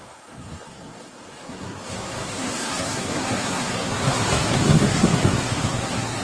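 Sea surf rushing against the rocks of a cliff, swelling from about two seconds in and staying loud, with wind buffeting the microphone.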